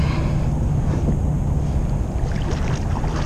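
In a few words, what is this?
fish splash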